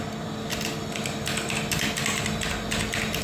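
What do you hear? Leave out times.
Typing on a computer keyboard.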